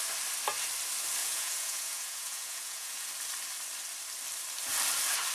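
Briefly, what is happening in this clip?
Lamb pieces sizzling in hot oil in a stainless steel karahi as a spatula stirs them, with frequent short scrapes and clicks of the spatula against the pan. This is the bhuna stage, when the meat is fried down with its spices.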